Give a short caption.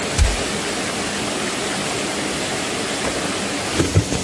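Steady rush of flowing stream water with sharp knocks over it.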